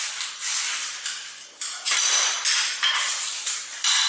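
Small metal parts clinking and knocking as they are handled, in a loose series of sharp clicks, with the sharpest clink about two seconds in.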